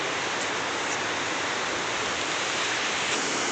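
Steady rushing of the Manalsu, a mountain river running over rocks, with a slight change in its sound about three seconds in.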